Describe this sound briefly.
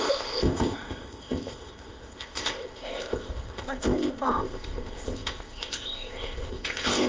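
A large cardboard box being pulled open and handled: several sharp knocks and scrapes of cardboard, with short bursts of low voices now and then.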